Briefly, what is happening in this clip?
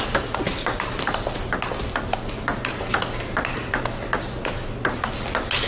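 A long table tennis rally.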